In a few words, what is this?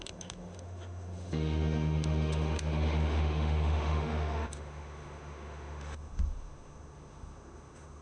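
vehicle engine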